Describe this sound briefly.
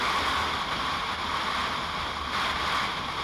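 Yamaha Royal Star Tour Deluxe's V4 engine running under way, mixed with steady rushing wind.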